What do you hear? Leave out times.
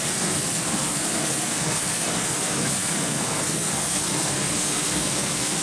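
Tammermatic UltraLux rollover car wash running over a car.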